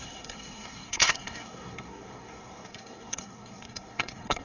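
Sharp metallic clicks and clacks from a brass Hermle Westminster clock movement being turned over in the hand: one loud clack about a second in, then several lighter, irregularly spaced clicks near the end.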